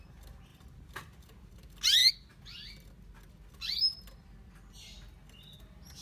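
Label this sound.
canary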